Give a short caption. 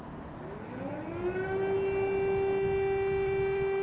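A steady low rumble.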